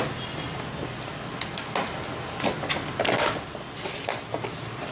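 Cardboard toy box being handled and opened: scattered clicks, scrapes and crinkles of cardboard and plastic packaging, the loudest about three and a half seconds in.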